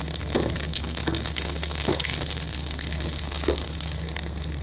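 Cumin, mustard and fenugreek seeds and dried red chillies frying in hot oil in a shallow pan: a steady, fairly quiet sizzle with many small crackles and a few slightly louder pops. This is the spice tempering (baghar) being cooked until the spices blacken.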